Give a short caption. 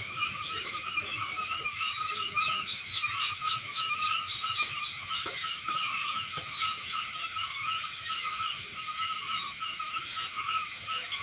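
A chorus of frogs calling in a rice field: many overlapping croaks and chirps over a steady, fast-pulsing high trill.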